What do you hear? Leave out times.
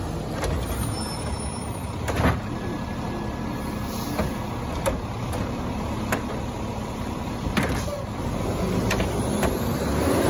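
Front-loading garbage trucks working: the diesel engine runs steadily while wheeled carts and a steel dumpster are lifted and tipped.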